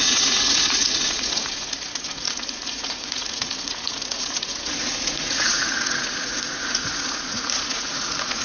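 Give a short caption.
Food sizzling and crackling in hot oil in a stainless steel frying pan.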